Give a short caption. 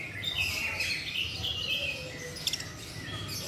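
Caged red-faced lovebird chattering.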